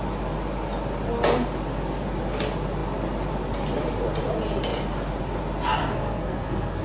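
Kitchen utensils being handled: one sharp clack about one and a half seconds in, then a few lighter clicks and knocks, over a steady low background hiss.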